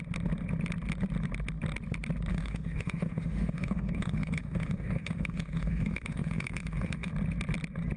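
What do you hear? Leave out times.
Continuous low rumble of wind buffeting the microphone of a camera mounted on a mountain bike, with steady knocking and rattling as the bike rides fast over a rough dirt forest trail.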